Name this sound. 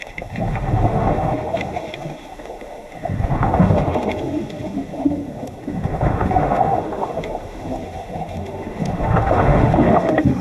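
scuba bubbles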